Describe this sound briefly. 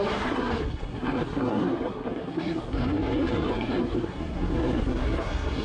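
Snow hissing and scraping under a rider's edges while going down a groomed piste of mostly machine-made snow, in repeated swells. Wind buffets the microphone.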